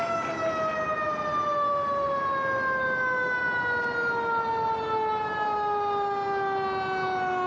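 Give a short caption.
Fire engine siren on a code 3 run: it rises quickly to a high pitch.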